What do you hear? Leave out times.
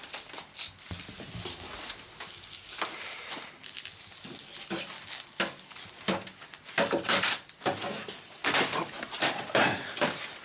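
Irregular cracks, snaps and knocks of a chestnut stick being split lengthwise into laths.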